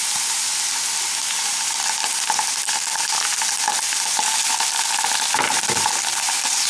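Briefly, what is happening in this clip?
Sliced onions sizzling in oil in a nonstick frying pan, with a wooden spatula stirring and knocking against the pan.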